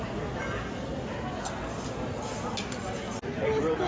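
Indistinct background chatter of voices in a busy restaurant over a steady hiss, broken by a brief dropout near the end, after which a voice comes in louder.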